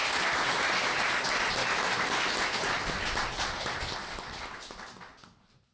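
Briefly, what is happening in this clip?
Audience applauding.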